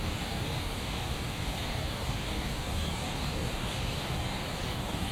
alexanderplatz, sa. 14.06.2008, 17:20
very intense exhaust-air plant, malodour of the restaurant 200m above
Berlin, Deutschland, 14 June 2008